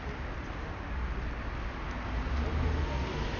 Waiting for a police siren, but there were none.